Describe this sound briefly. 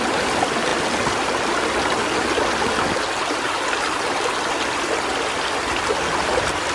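Shallow stream running over rocks, a steady rushing babble of water.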